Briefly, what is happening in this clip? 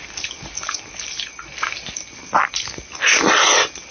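Close-miked eating of rice and dal by hand: soft wet chewing and mouth clicks, with fingers squishing rice and dal on a plate.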